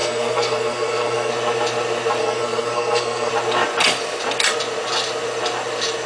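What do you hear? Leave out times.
SMC A52 ceiling fan motor running without its blades.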